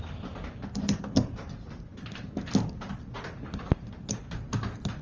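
Irregular light metallic clicks and scrapes as a small retaining clip is worked off the main driven gear of a Ford locking hub.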